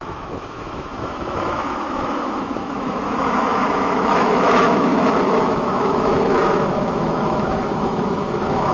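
Jet engines of an aerobatic formation flying overhead, heard as a steady rumble that cuts in suddenly about half a second in, swells over the next few seconds and stays loud.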